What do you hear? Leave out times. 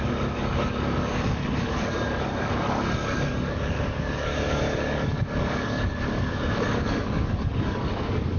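ATV engine running steadily while riding at a constant pace, with a continuous rushing noise under it.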